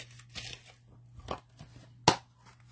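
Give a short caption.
Hands handling craft supplies on a desk: a quiet stretch.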